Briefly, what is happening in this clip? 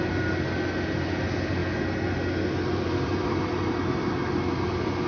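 Heavy truck diesel engines running steadily, with their pitch shifting as engine speed changes.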